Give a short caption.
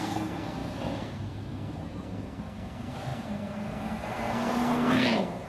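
Sports cars accelerating away from a standing start one after another, each engine revving up in rising runs.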